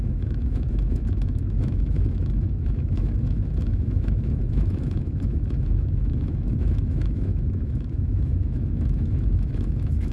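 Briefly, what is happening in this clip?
Road noise inside a car driving on a cobblestone street: a steady low rumble from the tyres on the stones.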